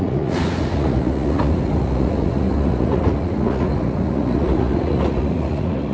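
Kalka–Shimla narrow-gauge toy train running at speed, a steady rumble and rattle of carriage and wheels on the track, with a few sharp clicks as the wheels pass over rail joints. Heard from the open carriage doorway.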